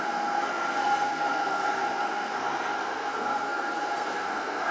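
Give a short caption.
Tōyō Rapid Railway 2000 series electric train running through a subway tunnel, heard from inside the front car: a steady rumble of wheels on rail with a steady whine over it.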